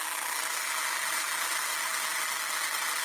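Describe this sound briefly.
A 1960s T-N (Nomura) battery-operated Pee Pee Puppy toy running: its small electric motor and gear train whirr steadily with a rhythmic ratcheting clatter as the toy walks.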